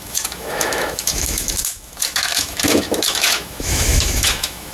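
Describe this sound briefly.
Small plastic smart plug being handled and picked at: irregular sharp clicks and short scratchy scrapes as its label is worked loose from the plastic case.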